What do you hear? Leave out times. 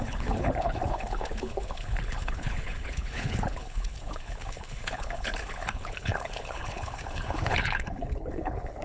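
Underwater sound of a spearfisher on a reef.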